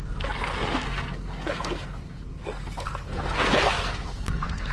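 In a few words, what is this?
seawater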